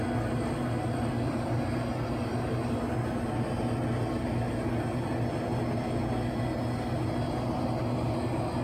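Indoor swimming pool hall ambience: swimmers splashing over a steady low hum.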